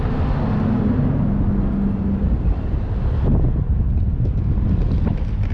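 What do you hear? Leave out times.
Strong wind buffeting the microphone, mixed with road traffic passing alongside.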